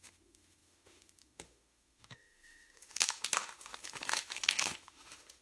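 Thin clear plastic packet crinkling loudly for about two seconds, starting a little before the middle, as it is torn open and pulled off a block of pink modelling clay.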